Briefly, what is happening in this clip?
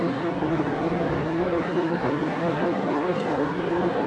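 Leblond 3220 heavy-duty engine lathe running under power with the spindle turning at 740 RPM: a steady hum and whine from the geared headstock and its 30 HP main drive motor.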